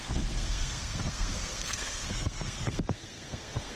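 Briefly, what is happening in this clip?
Steady rushing of water pouring over a low dam.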